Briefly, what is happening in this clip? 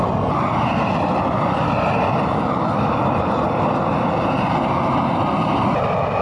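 Propane weed-burner torch running at full flame while charring a log.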